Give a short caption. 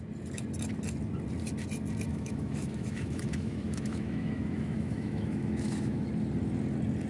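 A knife blade scraping the scales off a whole tilapia on concrete, a rapid run of short rasping scrapes and clicks.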